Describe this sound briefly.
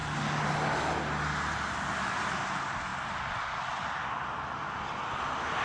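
Road traffic going past, a steady noise that swells and fades a few times with a faint low engine hum underneath.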